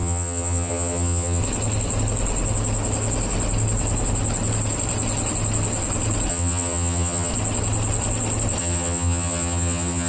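Milling machine running: a steady high-pitched tone over a low hum, with a fast, regular pulsing.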